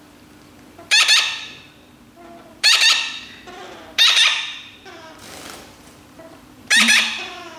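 Baby parrot chick giving loud, harsh, rasping begging squawks while being hand-fed soft food: four calls, each fading quickly, with fainter calls between them.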